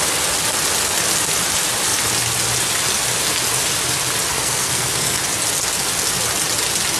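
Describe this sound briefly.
Heavy rain pouring onto wet asphalt pavement, a steady, even hiss of countless drops hitting the hard surface.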